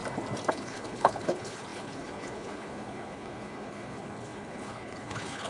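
Water poured from a plastic jug into a freezer's condensate drain pan to test the condensate pump, with a few short, sharp knocks or splashes about a second in over a steady hum.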